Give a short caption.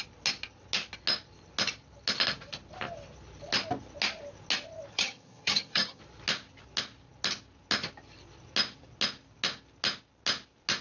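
Hand hammer striking a forged steel meat cleaver blade on an anvil block.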